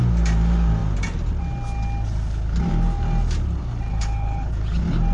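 Pickup truck reversing slowly: its reverse alarm repeats a single-tone beep about once a second over the low running of the engine.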